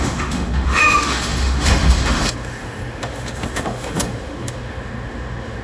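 Shop background noise with a low rumble and a few light handling clicks, cutting off abruptly about two seconds in to a quieter room with a faint steady electrical hum and occasional soft clicks.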